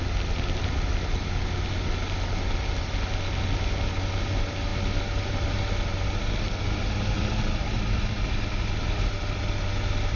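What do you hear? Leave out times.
Motorcycle engine running under way with steady road and wind noise.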